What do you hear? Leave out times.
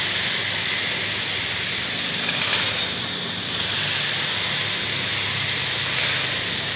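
Steady outdoor background hiss, high and even.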